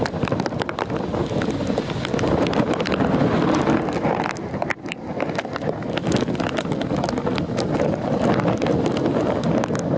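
Strong, gusty wind blowing across the microphone: a dense rushing with many small crackles, easing briefly about four and a half seconds in.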